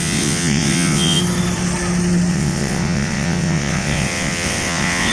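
School bus engine running steadily as the bus drives slowly past at close range, over general road traffic noise.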